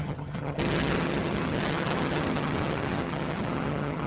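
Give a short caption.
Artillery fire on a wartime film soundtrack: a low rumble.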